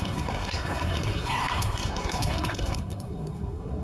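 Soup bubbling in a clay pot, with light clicks of chopsticks against the pot. The sound thins out about three seconds in.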